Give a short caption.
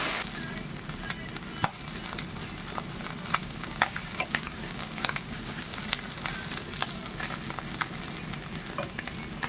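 Small whole fish shallow-frying in hot oil on a flat pan: a steady loud sizzle, with a few scrapes as a metal spatula turns them.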